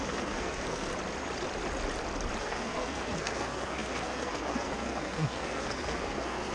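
Steady rushing of the Neversink River's current.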